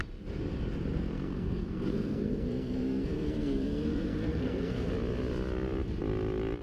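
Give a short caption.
Dirt bike engine running under way on a trail, close to the microphone, its pitch repeatedly rising and falling with the throttle, with brief drops in level a few times.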